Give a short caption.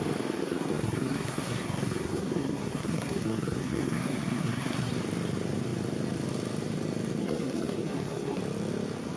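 Steady wind and road noise from a moving car, picked up by a camera mounted on its roof, with traffic passing alongside.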